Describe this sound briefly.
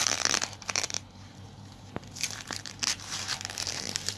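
Plastic cling film crinkling and tearing as fingers pull it off a wrapped container, in two bouts of rustling.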